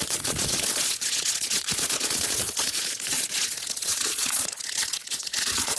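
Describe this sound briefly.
Thin plastic bags around soft clay blocks crinkling as they are handled.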